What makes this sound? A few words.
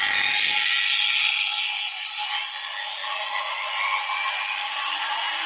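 angle grinder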